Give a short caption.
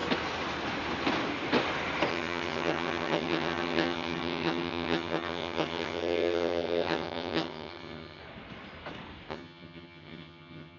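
Steam train hauled by a Victorian Railways J class locomotive passing and drawing away, its carriage wheels clicking rapidly over the rail joints.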